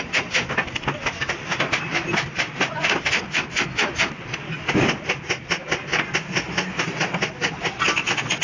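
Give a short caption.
Hand hammer striking the steel of a truck's leaf-spring suspension.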